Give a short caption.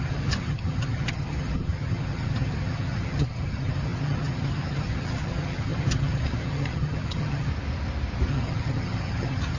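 Steady low outdoor rumble.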